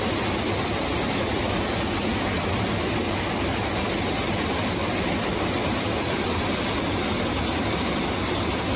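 Steady rush of a mountain stream's water flowing over rocks, an even wash of sound with no breaks.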